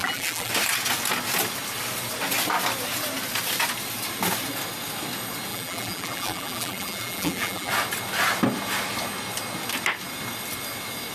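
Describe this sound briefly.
Cleaver chopping roast meat on a thick round wooden chopping block. A few scattered chops come first.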